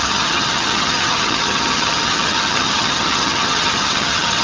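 Tool and cutter grinder running steadily while idle between passes, with its motor and spindle giving an even whir and hiss over a low hum.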